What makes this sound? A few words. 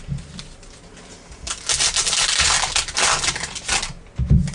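trading cards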